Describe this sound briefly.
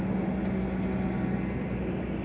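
Motor grader's diesel engine running steadily while its blade levels the soil subgrade.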